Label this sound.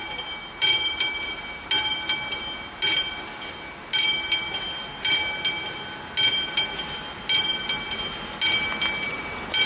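crossing bell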